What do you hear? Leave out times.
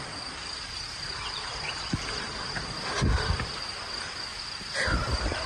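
A steady high-pitched insect drone, with irregular footsteps on a dirt trail and a few sharp clicks.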